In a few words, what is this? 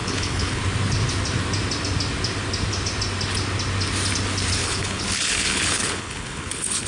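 air rifle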